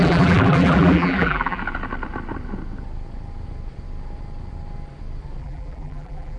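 A quad bike's engine running hard; about one and a half seconds in its pitch falls away and it settles to a low, steady running sound.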